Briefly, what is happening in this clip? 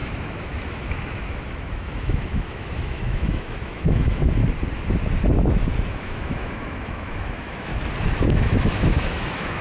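Sea waves breaking and washing over the rocks of a sea wall, a steady surf noise.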